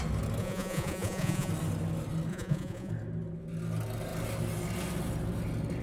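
Low steady droning tones under a rushing, rumbling noise that starts suddenly and thins out briefly a little past the middle, like traffic or a car going by.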